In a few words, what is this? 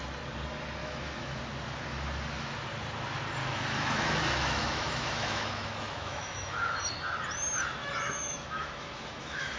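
traffic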